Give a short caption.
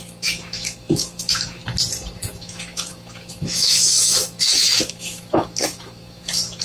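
Wet boiled peanut shells being cracked and pulled open by hand: scattered small cracks and clicks.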